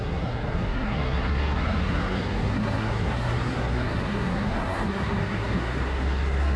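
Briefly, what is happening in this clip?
A CNG-powered city bus's engine running steadily as the bus pulls away and drives off, over city traffic noise.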